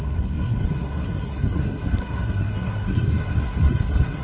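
R142A subway train pulling into an elevated platform: a steady low rumble of wheels on the rails with a few faint clicks. A high whine in several tones joins about a second in as the train slows.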